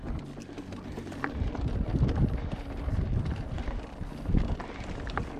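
Orbea Oiz full-suspension mountain bike descending rocky, gravelly singletrack: tyres rumbling over loose stones with irregular sharp rattles and knocks from the bike, and wind on the microphone.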